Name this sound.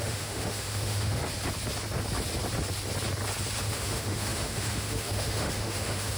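long-tail boat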